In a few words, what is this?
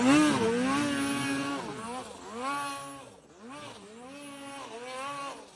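snowmobile engine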